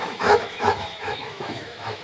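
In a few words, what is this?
dog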